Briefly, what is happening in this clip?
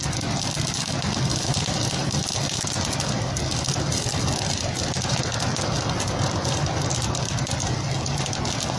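Small outdoor brush fire of dry twigs and grass crackling, with dense, irregular pops and snaps throughout over a steady low hum.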